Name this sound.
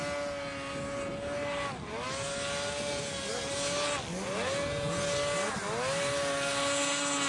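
snowmobile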